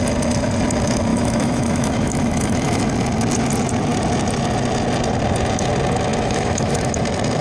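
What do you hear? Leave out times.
Water running from two thin drain tubes into a stainless-steel sink and down the plughole, sped up eightfold: a steady rushing with small splashes.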